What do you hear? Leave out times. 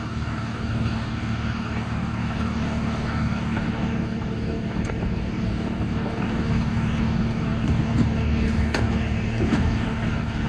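Cummins 6.7 inline-six diesel idling steadily.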